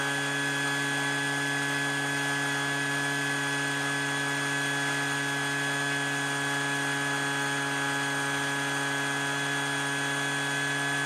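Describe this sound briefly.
Leaf blower and four shop vacs running together steadily, pulling suction through a corrugated hose into a metal drum.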